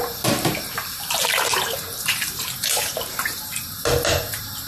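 Water poured into a soup pot, splashing in short spells, with a few sharp knocks of pot or utensil and a low thump about four seconds in.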